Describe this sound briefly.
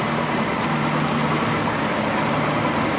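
Boat engine running steadily: a low, even hum under a steady hiss.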